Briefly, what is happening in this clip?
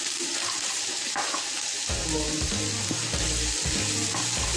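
Chopped vegetables stir-frying in hot oil in a pan, turned with a wooden spoon. Scattered clacks and scrapes as the pieces go in and are stirred.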